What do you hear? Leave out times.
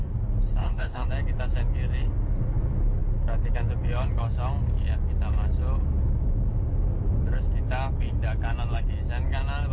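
Inside the cabin of a 2014 Suzuki Karimun Wagon R cruising at about 100 km/h: a steady low drone from its small three-cylinder engine, with tyre and wind noise, holding even throughout.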